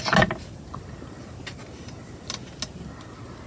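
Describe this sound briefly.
Craft tools clicking and clacking on a glass craft mat as metal tweezers and a clear acrylic block are handled and set down.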